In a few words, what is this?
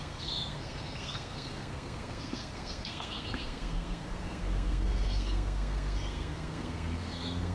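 birds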